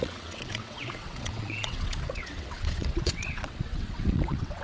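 Water splashing and sloshing as a hand net is swept through a shallow creek, with scattered knocks of handling, and a few short high chirps.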